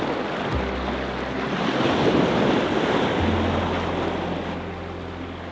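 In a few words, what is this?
waves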